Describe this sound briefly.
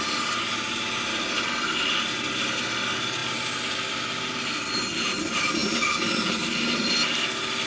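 Bandsaw running while its blade skims and cuts a wooden shoe last, shaping the block in light passes.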